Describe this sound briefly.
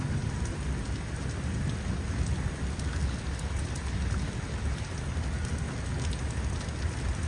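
Steady rain falling.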